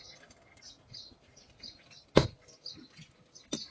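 Small birds chirping quickly and steadily in the background, with one sharp knock a little past halfway through and a fainter one near the end.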